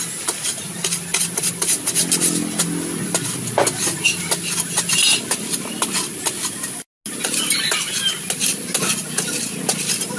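Metal blade chopping and scraping into hard, dry soil: irregular sharp strikes several times a second, with a brief dropout just past the middle.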